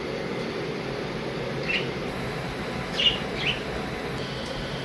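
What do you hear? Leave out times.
Longer Ray5 10W diode laser engraver running while cutting 6 mm wood: a steady fan hum with pitched motor tones that start, stop and change abruptly a few times as the laser head moves.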